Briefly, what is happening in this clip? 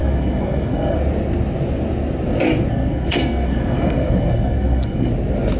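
Loaded commuter bicycle rolling slowly over pavement: a low steady rumble.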